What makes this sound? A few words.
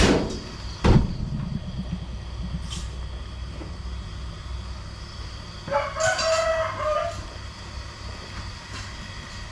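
rooster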